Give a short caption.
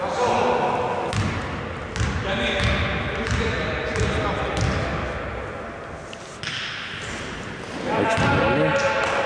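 Basketball bouncing repeatedly on a wooden gym floor, with players' voices calling out, echoing in a large sports hall.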